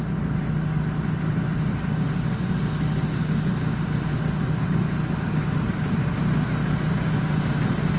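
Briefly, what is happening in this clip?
Sakpattana KM-67 rice combine harvester at work, its engine running steadily under load with a thin high whine above it, getting gradually louder.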